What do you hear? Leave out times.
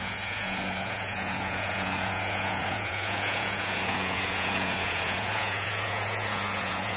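Corded electric string trimmer running steadily, a high motor whine over a low hum as its single nylon line spins, cutting the grass along the lawn edge.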